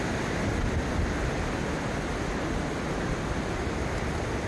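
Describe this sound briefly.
Waterfall rushing down sloping rock ledges.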